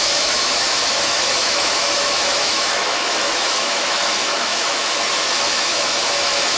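Electric game-plucking machine running: its motor and blower give a steady whirring rush with a steady hum as wood pigeons are plucked on it.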